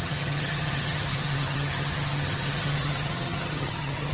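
Deutz-Fahr DX 3.65 tractor's diesel engine running steadily under load while the PTO-driven Pöttinger NovaDisc 265 disc mower cuts grass, heard from inside the cab. The engine note shifts slightly about four seconds in.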